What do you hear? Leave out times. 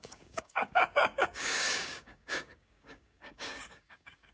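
A person laughing breathlessly: wheezy, gasping bursts of laughter that come in short irregular fits.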